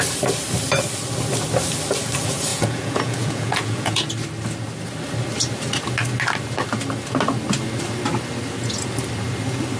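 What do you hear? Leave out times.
Sliced garlic and onion cooking in a little liquid in a stainless-steel frying pan.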